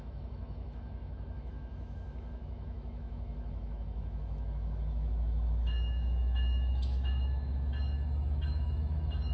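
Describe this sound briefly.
Metra EMD F59PHI diesel locomotive pulling a commuter train into a station, its engine rumble growing steadily louder as it draws near and slows.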